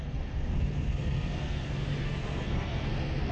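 A vehicle engine running with a steady low hum, under a constant rush of road and wind noise. Faint voices are mixed in.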